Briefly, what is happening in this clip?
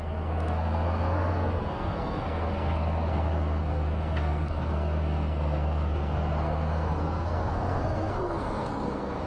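A John Deere tractor's diesel engine running under way, heard from inside the cab. It has an uneven croaking note that the owner blames on worn-out regenerated Denso injectors, made worse after the engine's power was raised.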